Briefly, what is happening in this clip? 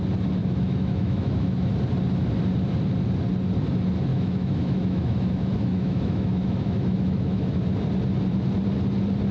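Cabin noise of an Embraer E190 airliner taxiing: the twin turbofan engines and cabin air run at low taxi power as a steady, even rumble with a constant low hum.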